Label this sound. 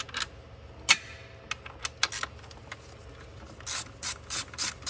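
ratchet wrench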